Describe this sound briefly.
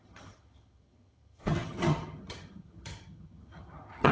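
Knocks, clunks and scraping of a built-in microwave being shifted and pulled out of its wooden cabinet opening.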